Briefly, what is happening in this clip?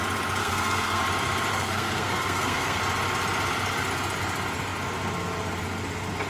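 Hitachi excavator's diesel engine running steadily as the machine swings and dumps soil into a dump truck.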